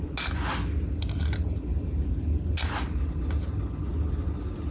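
Metal spoon scooping dry yeast granules from a foil-sealed jar and tipping them into a glass mug of water: a few short scrapes and rustles, with small clicks near the end, over a steady low hum.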